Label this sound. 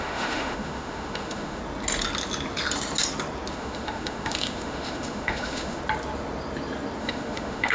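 dishes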